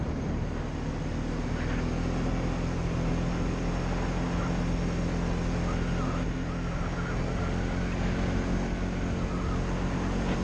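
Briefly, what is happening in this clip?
Polaris Sportsman ATV engine running at a steady pitch while riding along a trail.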